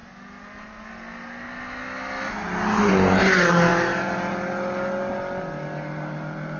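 A street-raced car at speed approaching and passing close by: its engine note builds, peaks about three seconds in with a drop in pitch as it goes past, then carries on fainter as the car pulls away up the road.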